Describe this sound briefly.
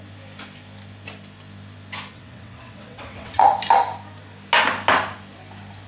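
A metal spoon clinking against a dish while salt is spooned out: a few light taps.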